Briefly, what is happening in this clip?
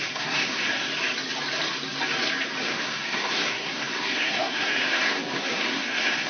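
Tankless flushometer toilet flushing continuously, a steady rush of water swirling down the bowl that never stops: the flush valve is not shutting off.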